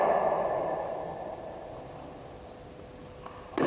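Voices fade in the first second over the hum of a quiet sports hall. Near the end, a single sharp crack of a slowpitch softball bat hitting a pitched ball.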